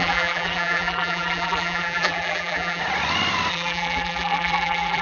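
Suzuki V-Strom motorcycle engine running at low revs as the bike is ridden slowly, with a brief rise and fall in revs about three seconds in.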